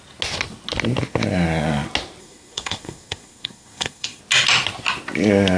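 Small plastic toy construction vehicles clicking and clattering as they are picked up, set down and pushed about on a glass tabletop, with the loudest clatter a little past the middle. Twice, a person's voice makes a drawn-out sound about a second long, rising then falling in pitch.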